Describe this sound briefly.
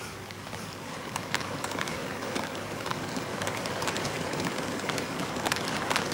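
Model train running past on the layout track.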